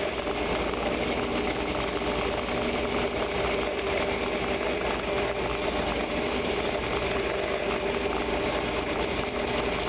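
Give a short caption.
Drill press motor running steadily, spinning a carbide-tipped 3/8-inch core box router bit while high-density foam is fed past it to route a channel for a round core.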